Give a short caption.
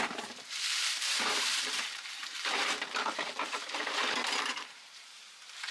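Plastic packaging bags and a cardboard box being rummaged through and unwrapped.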